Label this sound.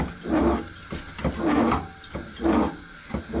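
knife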